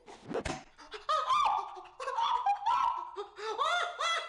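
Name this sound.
laughter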